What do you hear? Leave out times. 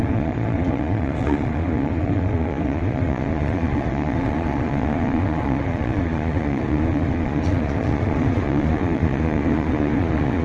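Indian Railways passenger sleeper coaches rolling past a platform as the train pulls out: a steady rumble of wheels on the rails, growing slightly louder as it goes.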